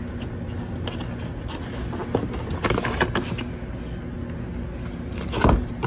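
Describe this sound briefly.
Cardboard MacBook Air box being handled and opened: soft rustling and scraping of the lid and packaging.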